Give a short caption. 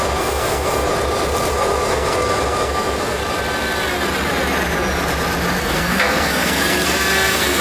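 A heavy diesel engine running with a steady low throb.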